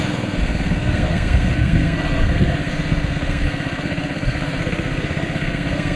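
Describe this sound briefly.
A small engine running steadily.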